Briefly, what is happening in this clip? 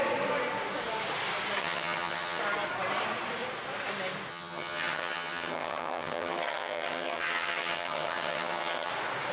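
Ice hockey play: sharp clacks and knocks of sticks and puck, some against the boards, over indistinct shouting from players and spectators.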